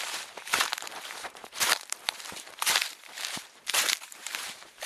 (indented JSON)
{
  "title": "Largu, walking on the straws and garbage. - Largu, walking on the straw and garbage.",
  "latitude": "44.98",
  "longitude": "27.14",
  "altitude": "42",
  "timezone": "GMT+1"
}